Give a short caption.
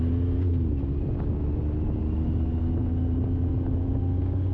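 Yamaha YXZ1000R side-by-side's three-cylinder engine running under way, loud from inside the cab.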